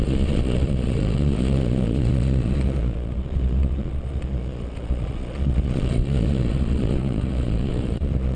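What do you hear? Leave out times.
Airflow of paraglider flight buffeting the camera microphone: a steady low rumble that swells and eases in gusts.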